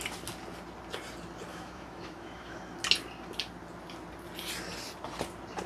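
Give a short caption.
Close-up eating sounds: chewing and biting into stir-fried pork rice and kimchi sundae, with a wooden spoon and chopsticks clicking and scraping against plastic takeout trays.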